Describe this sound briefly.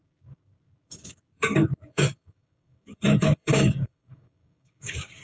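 A few sharp knocks and clatters of things being handled on a kitchen counter.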